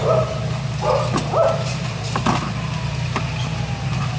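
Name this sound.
puppy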